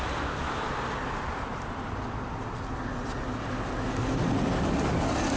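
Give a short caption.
Road traffic noise.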